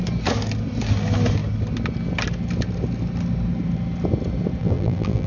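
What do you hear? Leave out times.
Truck-mounted hydraulic log splitter running.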